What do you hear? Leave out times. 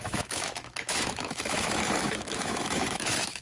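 Plastic candy bags and snack wrappers crinkling and rustling as they are torn open and handled, with candy poured into clear plastic organizer bins. Sharp knocks of plastic on plastic come a few times.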